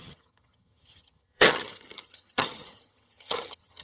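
Three sharp crashes about a second apart, each dying away quickly, with a breaking, shattering quality.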